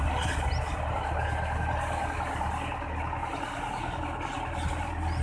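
Belarus 510 tractor's diesel engine running steadily as it pulls a laser land leveler away across the field. The sound slowly fades as the tractor moves off.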